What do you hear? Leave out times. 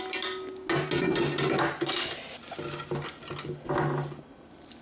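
Metal tongs clacking and scraping on an electric grill's plate as food is moved around.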